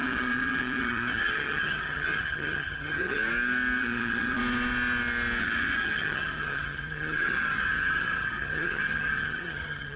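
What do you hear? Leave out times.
Arctic Cat snowmobile engine held at steady revs.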